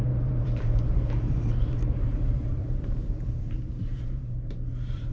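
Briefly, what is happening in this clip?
Steady low mechanical hum from the docked cruise ship's machinery.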